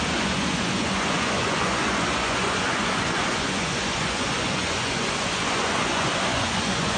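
Shallow creek water rushing steadily over rocks and small riffles.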